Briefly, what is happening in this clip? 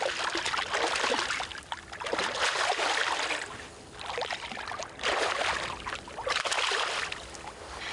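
Water splashing and sloshing beside a boat as a released zander drops into the river and thrashes at the surface. The noisy splashes come in several surges.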